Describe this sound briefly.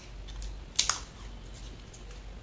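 Scattered small clicks and taps as hands wrap a roll of insulation tape around a bar magnet and plastic syringe.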